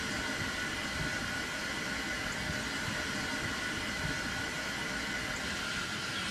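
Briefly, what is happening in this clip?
Steady running noise of a heritage steam train, an even rumble and hiss with no clear beat.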